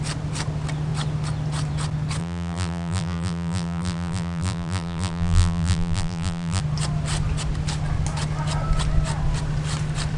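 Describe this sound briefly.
Red cabbage being shredded with a hand shredder over a steel bowl.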